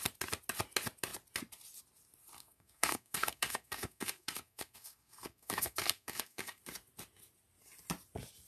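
A deck of tarot cards being shuffled by hand: several runs of quick, crisp card flicks with short pauses between them.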